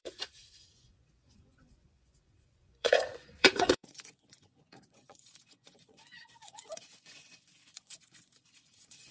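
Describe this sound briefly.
Garlic cloves being peeled with a chef's knife on a plastic cutting board: papery skins crackling and tearing, with small taps of the blade and cloves on the board.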